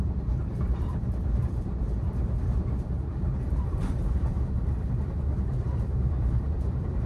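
Caltrain commuter train running at speed: a steady, loud rumble of the moving train and its wheels on the rails.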